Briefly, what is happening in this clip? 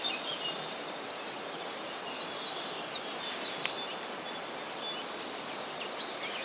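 Steady rushing of flowing river water.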